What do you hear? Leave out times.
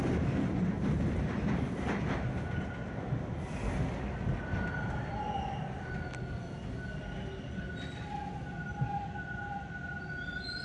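TTC T1 subway train braking into the station, heard from inside the car: a heavy rumble of wheels on track that fades as the train slows.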